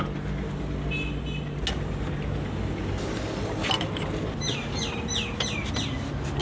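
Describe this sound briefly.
Scattered sharp metallic clicks and clinks of spanners and a pipe wrench on the fittings of an old diesel engine under repair.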